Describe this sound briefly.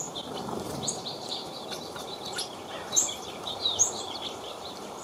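Small songbirds giving many short, high chirps and tweets around a bird feeder, scattered through the whole stretch, over a steady low rush of wind.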